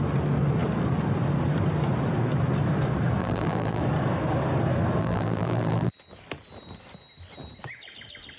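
Steady loud rumble of a train carriage heard from inside, which cuts off abruptly about six seconds in. After the cut it is much quieter, with faint birdsong: a thin high whistle and then a few quick descending chirps near the end.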